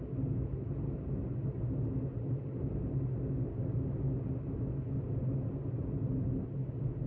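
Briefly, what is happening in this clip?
Engine and road noise heard from inside a moving vehicle at a steady cruising speed.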